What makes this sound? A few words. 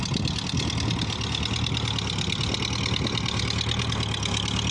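tractor engine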